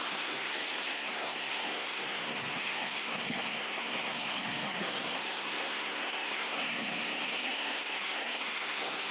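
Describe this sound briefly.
Waterfall and stream water rushing steadily over rocks.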